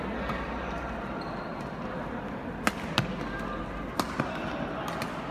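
Badminton rackets striking the shuttlecock in a fast doubles rally: a string of sharp cracks, mostly in the second half and often in quick pairs, over steady hall noise.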